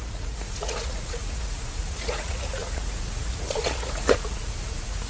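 River water lapping against a log raft: a few small, separate splashes over a steady low rumble, the loudest a little past the middle.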